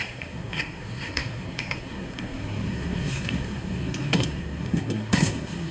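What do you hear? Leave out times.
Irregular sharp metallic clicks and clinks of a steel two-jaw puller being handled and worked against an angle grinder's aluminium bearing plate.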